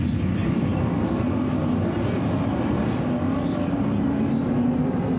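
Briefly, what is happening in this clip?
BriSCA F1 stock cars' V8 engines running on track as a pack, a steady, loud engine drone whose pitch rises and falls as the cars lap.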